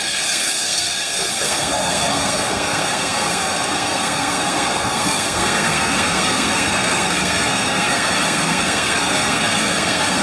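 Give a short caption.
NSW 38 class Pacific steam locomotive 3801 hissing steadily.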